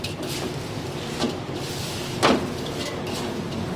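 Cooked rice being tossed and mixed by gloved hands in a large stainless-steel bowl: soft scraping and rustling against the metal, with scattered small clicks and one sharper knock about two and a half seconds in, over a steady background hum.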